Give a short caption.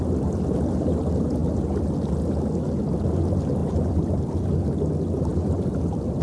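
Underwater ambient noise picked up by a camera in its housing: a steady, low rush of noise with no distinct events.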